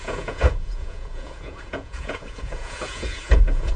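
Bolts of fabric being handled on a table: cloth rustling and sliding, with a few light knocks and a dull thump near the end as a bolt is set down.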